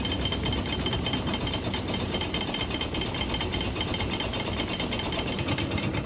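A 1950 Farmall Cub's four-cylinder engine runs steadily, driving a Meadows grist mill as it grinds corn into meal, with the mill's rattle mixed in. The sound keeps an even, fast pulse.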